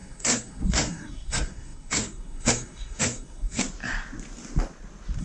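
Paddle hairbrush with bristles drawn through a child's hair in regular strokes, a little under two a second.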